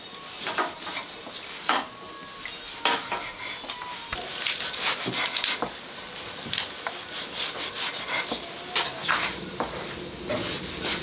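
Kitchen knife slicing tomatoes on a thick wooden chopping block: a series of irregular knocks as the blade strikes the wood.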